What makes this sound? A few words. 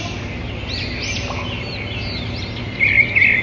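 bird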